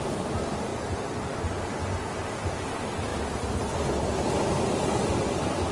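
Steady wash of ocean surf: waves breaking in a continuous, even rush with a low rumble beneath.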